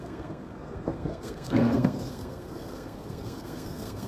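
Thin plastic bag crinkling as it is pulled out of a backpack and its knotted handles are worked at, over a steady rushing background noise. A brief louder sound comes about two seconds in.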